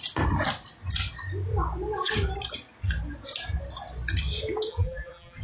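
Close-miked eating sounds: chewing and wet mouth smacking with many irregular clicks, as rice and squid adobo are eaten by hand.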